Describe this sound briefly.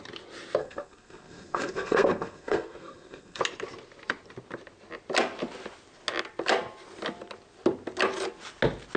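Clamps and props being set up and tightened to press glued skirting board against the wall: a string of irregular sharp clicks and knocks, with one heavier thump later on.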